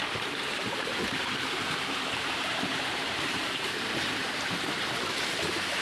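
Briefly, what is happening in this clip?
Steady rush of glacial meltwater running through a hole in the glacier ice.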